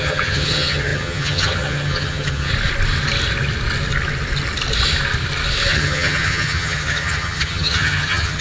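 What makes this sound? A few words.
kayak paddling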